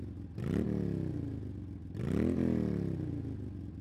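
Motorcycle engine revved twice, each rev climbing quickly and then falling slowly back, the second coming about a second and a half after the first.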